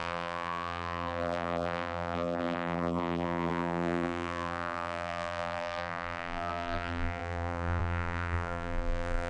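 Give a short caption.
Race car engines, first-generation Mazda MX-5 club racers among them, rev up and down through gear changes as the cars pass, several at once at times. Tyre squeal comes in as cars slide through corners.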